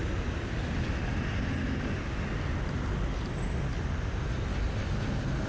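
Steady road traffic on a busy multi-lane city boulevard: a continuous mix of car, van and truck engines and tyre noise.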